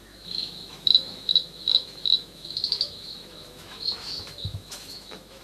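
Crickets chirping: short, high chirps repeating two or three times a second.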